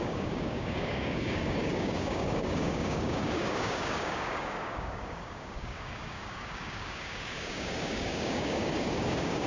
大鳥村, Dawu Township - In the beach
Sound of the waves, In the beach, The weather is very hot
Zoom H2n MS +XY
5 September 2014, 16:37